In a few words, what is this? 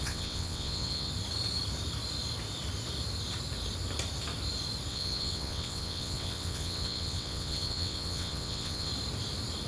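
insects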